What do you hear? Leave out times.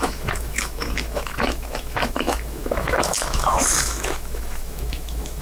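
Close-miked eating of crisp, batter-fried snacks: crunchy bites and chewing, with several louder crunches spread through.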